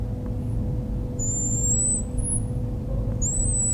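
A marker squeaking across a glass lightboard in two strokes, about one and a half seconds in and again near the end, each a thin high squeal rising slightly in pitch.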